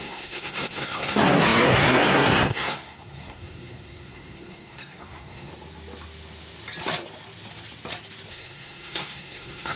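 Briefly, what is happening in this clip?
A metal spatula scraping and clattering rapidly against a metal kadai as chicken pieces in thick masala are stirred and fried, with sizzling.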